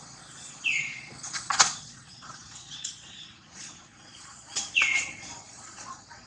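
Two short, high animal calls about four seconds apart, each sliding down in pitch and then holding briefly. A few sharp clicks fall between them, the loudest about one and a half seconds in, over a faint outdoor hiss.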